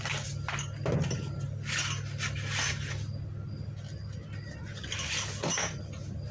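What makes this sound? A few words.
cordless drill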